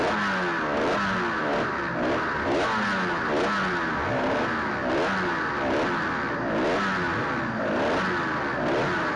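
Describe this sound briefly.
Yamaha TZR250 two-stroke twin motorcycle engine heard from on the bike.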